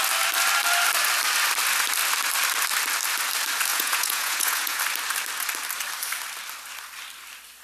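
Audience applauding, a dense patter of many hands clapping that fades out over the last couple of seconds.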